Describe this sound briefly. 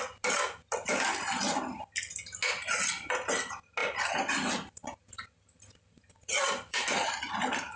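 A metal ladle scraping and clinking against the inside of a metal pressure cooker as a thick chicken curry is stirred, in irregular strokes with short pauses.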